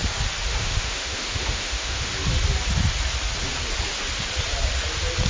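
Wind buffeting the microphone in irregular low rumbles over a steady outdoor hiss.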